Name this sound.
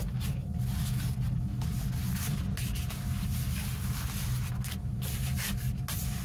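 paper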